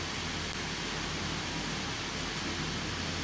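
Cinnamon tea being poured from a pan through a metal tea strainer into a cup: a faint steady hiss, with one sharp click about half a second in.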